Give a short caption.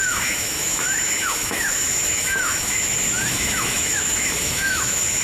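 Birds calling.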